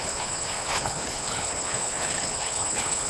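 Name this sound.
insects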